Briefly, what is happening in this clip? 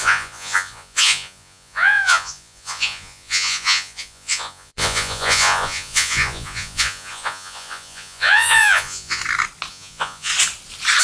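Very young tabby kitten mewing over and over.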